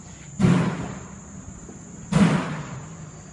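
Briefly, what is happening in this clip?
A morgue door slamming shut again and again on its own.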